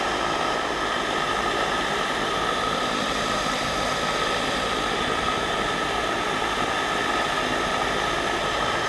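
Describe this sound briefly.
Open-air vertical wind tunnel's large fan blowing a loud, steady rush of air up through the safety net, with a faint steady whine from the fan under the rushing.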